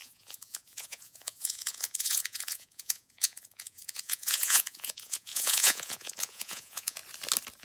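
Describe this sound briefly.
Foil baseball card pack wrapper being torn open and crinkled by hand.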